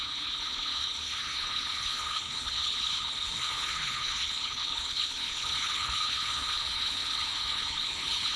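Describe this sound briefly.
Motorcycle engine running under way, its pitch climbing through the gears.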